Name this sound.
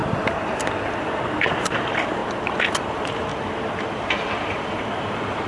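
outdoor ambience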